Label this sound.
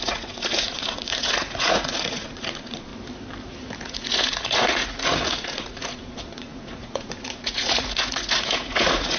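card pack wrapper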